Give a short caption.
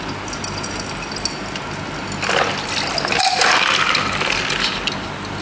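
Water scooped from a plastic bucket with a glass beaker and ice water poured back in to cool it, in several short splashing bursts with light clinks of glass and ice.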